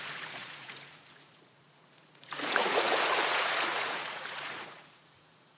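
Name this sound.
waves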